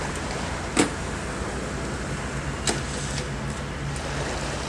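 Motor vehicle engine running with a steady low hum, broken by two sharp knocks about one second and three seconds in.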